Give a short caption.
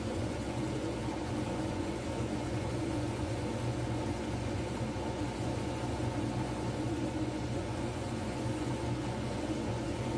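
Wood lathe running at steady speed, a constant machine hum with several fixed tones, as a resin pen blank is sanded and wiped on the spinning mandrel.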